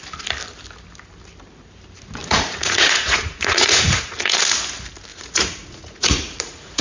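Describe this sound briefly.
Hands kneading and squeezing a large slime packed with foam beads, giving bursts of crunchy crackling and popping, with a few short pauses between the bursts.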